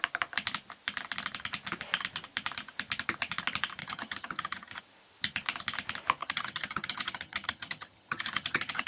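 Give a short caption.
Continuous fast typing on an AL.BOK custom mechanical keyboard: top-mounted FR4 plate, lubed and filmed retooled Cherry MX Black linear switches, GMK keycaps.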